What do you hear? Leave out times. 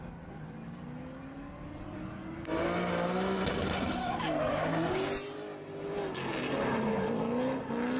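BMW E36 drift car engines revving hard, their pitch repeatedly climbing and falling through the drift, with tyres screeching.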